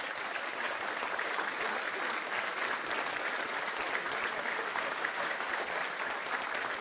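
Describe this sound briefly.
The last ringing note of a percussion ensemble piece fades into near quiet.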